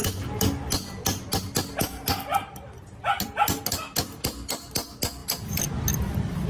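Hammer blows on a steel chisel driven into the seam of a rusty gearbox housing to split it apart: sharp metallic knocks, about four a second, in two runs with a short break a little before the middle.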